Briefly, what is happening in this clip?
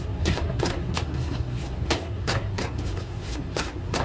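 A tarot deck being shuffled by hand.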